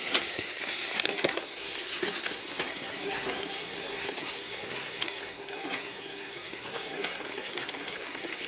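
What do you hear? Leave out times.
Gravel bike being ridden over a rough, technical track: continuous tyre and riding noise with a steady hum, broken by frequent knocks and rattles as the bike hits bumps.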